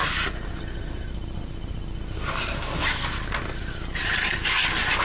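Paper rustling as a page of a picture book is turned and smoothed down by hand, in a few short rustles with the loudest near the end.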